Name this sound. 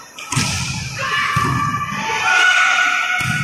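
volleyball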